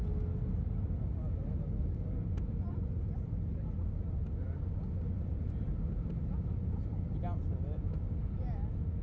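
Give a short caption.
Cabin noise in an Airbus A319 rolling out on the runway after landing: a steady, loud rumble of engines and wheels on the runway, with a faint steady tone above it.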